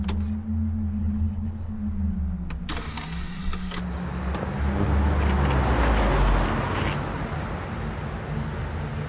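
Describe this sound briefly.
A low mechanical hum that slowly wavers up and down in pitch.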